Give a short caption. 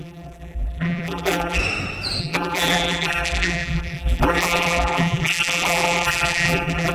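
Squash rally in a walled court: the ball is struck by rackets and cracks off the walls, with shoes squeaking on the wooden floor.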